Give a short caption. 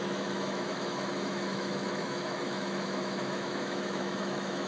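Bandit 1890 drum wood chipper running steadily with nothing being fed: the engine and spinning drum make an even, unchanging drone.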